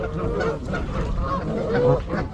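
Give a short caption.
A flock of Canada geese honking and calling in a dense, overlapping chorus.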